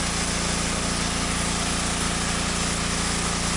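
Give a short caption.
Gas-engine pressure washer running steadily under load, with the spray from its wand hissing against a garage door.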